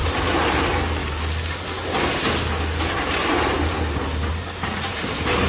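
Diesel engine of a long-reach demolition excavator running steadily, while broken concrete and rubble from the building it is pulling down falls in several crashes, about half a second in, midway and near the end.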